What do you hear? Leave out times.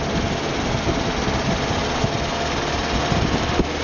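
Land Rover driving off-road, its engine running with a steady low drone and occasional knocks from the body.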